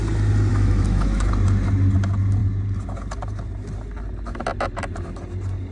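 Plastic clicks and knocks as a car footwell light unit is worked loose from the interior trim, with a quick run of clicks about two-thirds of the way through, over a steady low rumble of the phone being handled and rubbing against the seat fabric.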